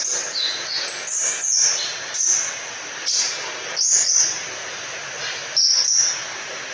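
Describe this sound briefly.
Crimson sunbird singing: short, thin, very high notes and chips coming in quick clusters.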